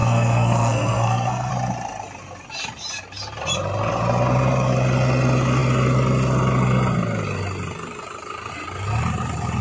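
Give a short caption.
Heavy diesel engine of a JCB 3DX backhoe loader running and working hard under load as its bucket pushes a mud-stuck trolley.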